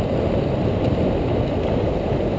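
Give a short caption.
Bicycle riding fast down a dirt trail: a steady low rumble of tyres on the dirt and wind on the microphone, with a few small knocks from bumps.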